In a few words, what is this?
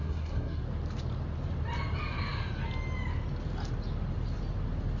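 bird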